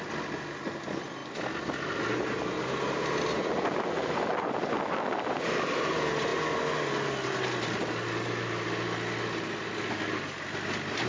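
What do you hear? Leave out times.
Dune buggy engine running while driving over sand.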